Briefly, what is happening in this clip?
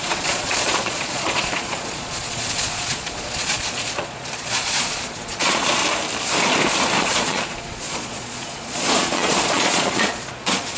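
Ice cubes clattering and crunching as they are put into plastic bags in a cooler, with the bags crinkling, in irregular bursts.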